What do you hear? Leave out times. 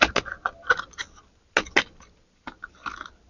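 Small hard-plastic toy kitchen pieces being handled: cups, plates and pots clicking, clacking and scraping against each other in several short bursts.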